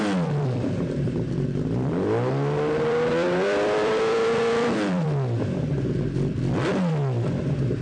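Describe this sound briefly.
A 2013 Kawasaki ZX1000's inline-four engine running through a Lextek XP8C carbon slip-on silencer. It idles and is revved in three quick blips.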